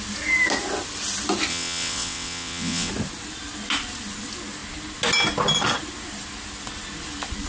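Steel ladle knocking and scraping against a metal wok as thick gravy is stirred: scattered clinks, with a quick cluster of knocks about four and a half seconds in, over the faint hiss of the gravy simmering.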